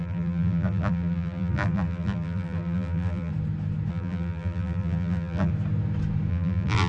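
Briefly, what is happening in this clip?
Plastic vacuum cleaner housing being taken apart by hand: a screwdriver working on screws and plastic parts clicking, knocking and rattling as the cover is pried loose and set down on a wooden workbench. Irregular sharp clicks and knocks, several louder than the rest, over a steady low hum.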